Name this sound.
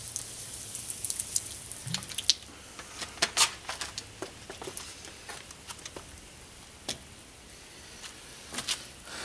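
liquid pouring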